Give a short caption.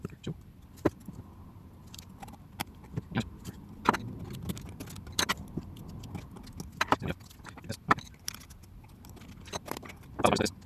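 Scattered small clicks and taps of a precision screwdriver, tiny screws and a mirrorless camera body being handled on a paper-covered desk.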